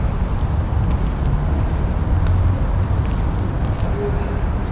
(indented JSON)
{
  "title": "Thérèse Schwartzeplein, Amsterdam, Nederland - Thérèse Schwartzeplein",
  "date": "2013-11-01 22:00:00",
  "description": "Het Therese Schwarzplein heeft heel bijzondere akoestische eigenschappen. Geluiden vanuit de directe omgeving worden geblockt door de gevels die het plein bijna helemaal omsluiten. Het plein is daardoor in feite een gigantisch oor dat luistert naar de verre geluiden van de stad. We horen in deze opname geruis van de ring, kerkklokken, politiesirenes etc.",
  "latitude": "52.35",
  "longitude": "4.90",
  "altitude": "3",
  "timezone": "Europe/Amsterdam"
}